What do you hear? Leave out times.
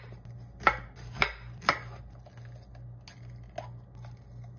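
Chef's knife slicing bell peppers on a bamboo cutting board.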